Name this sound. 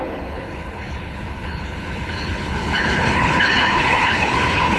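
freight train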